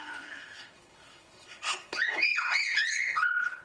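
Toddler's high-pitched squeals: after a short softer vocal sound, a quick run of rising-and-falling squeals starts about halfway in and ends on a held high note.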